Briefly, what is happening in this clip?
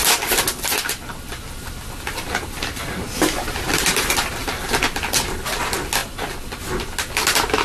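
Plastic dog-treat pouch crinkling and rustling in the hands as it is torn and worked open, in quick irregular crackles.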